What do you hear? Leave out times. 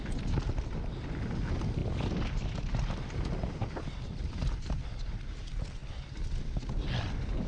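A downhill mountain bike ridden fast over rough trail: wind rumbling steadily over the camera microphone, with a continuous clatter of small knocks and rattles from the bike and tyres on the ground.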